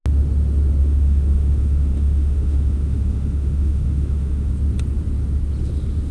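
Steady low rumble of wind buffeting the camera's microphone, with a faint click about four and a half seconds in.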